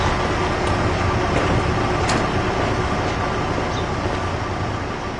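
Steady low rumble of heavy trucks, with a few faint clicks, slowly fading toward the end.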